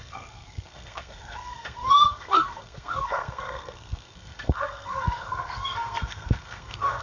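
A litter of two-and-a-half-week-old puppies whining and squeaking, many short high cries that rise and fall in pitch, loudest about two seconds in. A couple of sharp knocks fall in the second half.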